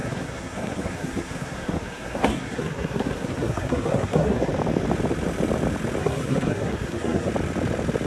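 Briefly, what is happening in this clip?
Small tracked excavator's diesel engine running hard under load while it claws itself through deep mud with its bucket and tracks, the engine note swelling and easing.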